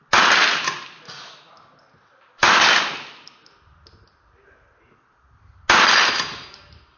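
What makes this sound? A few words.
rifle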